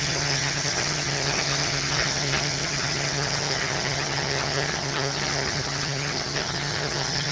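Flour-coated Indian mackerel shallow-frying in hot oil on a low flame, a steady sizzle, with a few faint clicks of a spoon and spatula turning the fish. A low steady hum runs underneath.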